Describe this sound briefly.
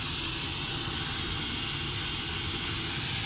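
Loud, steady jet turbine noise on an aircraft ramp.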